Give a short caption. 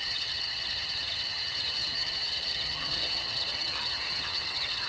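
A steady chorus of night insects, trilling at several pitches at once. Over it an owl gives low hoots in short runs of three or four, several times.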